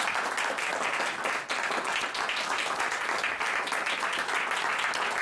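Audience applauding: many people clapping at once in a steady, unbroken stream.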